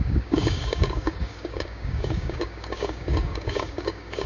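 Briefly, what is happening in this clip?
Irregular light clicks and taps from the metal zero-pressure regulator being handled.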